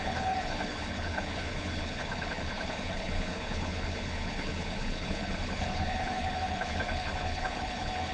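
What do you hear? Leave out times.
John Deere 750K crawler dozer running steadily under load, heard from inside the cab: a deep diesel engine drone with a fainter whine that wavers up and down in pitch.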